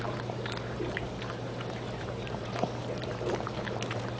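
Mother dog licking and nibbling at her newborn puppy: faint, scattered wet clicks and smacks, over a steady low hum.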